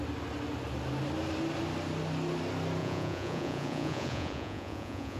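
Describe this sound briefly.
Pulling tractor's engine running hard at high revs, straining as it drags a weight-transfer sled.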